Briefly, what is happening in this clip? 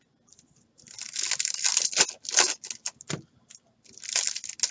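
Trading card packs being torn open by hand.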